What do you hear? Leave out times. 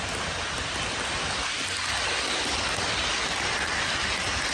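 HO scale model trains rolling past on the track: a steady hiss of small metal wheels on rails, with a faint low hum in the first part.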